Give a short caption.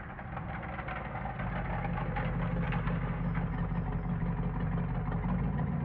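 A car's engine running, growing louder as it approaches.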